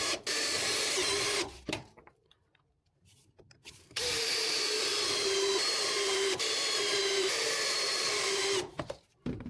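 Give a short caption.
Makita cordless driver running in several long runs, driving 1/4" x 3" SDS structural screws through a steel hold-down into a wood post.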